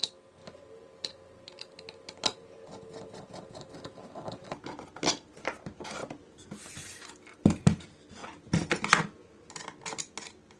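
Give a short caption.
Hand assembly of 3D-printed plastic saw parts: a screwdriver turning screws into the printed plastic, with the parts clicking, scraping and knocking as they are handled and set down. The clicks come irregularly.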